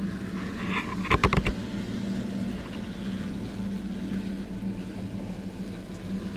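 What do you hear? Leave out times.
Steady low motor hum of a powered duster blowing insecticide powder up into a chimney flue to treat a hornet nest.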